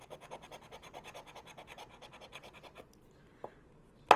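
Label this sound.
lottery ticket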